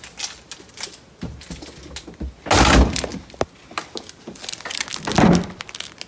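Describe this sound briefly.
A string of household handling sounds: knocks and thunks, and plastic packaging crinkling and tearing as a triangular salmon rice-ball wrapper is opened.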